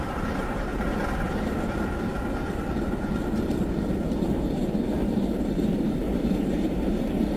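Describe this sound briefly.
Steam locomotive hauling a train of coaches, a steady running rumble of the engine and train on the rails.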